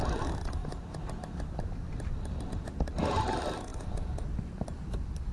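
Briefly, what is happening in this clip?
Spinning reel being cranked in three short bursts, its gears whirring as line is wound in against a fish on the line, with wind noise on the microphone.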